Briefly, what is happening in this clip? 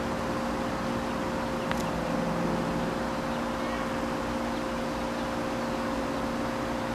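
Steady buzzing hum of a honey bee swarm clustered on a tree branch.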